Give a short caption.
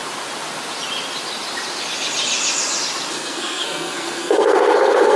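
Woodland songbirds singing.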